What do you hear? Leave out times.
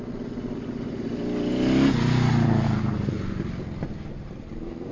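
Three-cylinder Laverda racing engine of the Haider Laverda motorcycle running and revving as the bike rides off.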